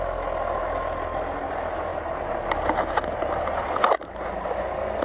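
Lifted Jeep Cherokee off-road truck on large mud tyres, its engine running steadily while it works through deep mud, with a few short clicks. The sound breaks off abruptly for an instant about three and a half seconds in, then resumes.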